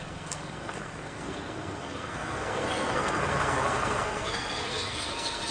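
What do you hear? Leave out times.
A vehicle passing by.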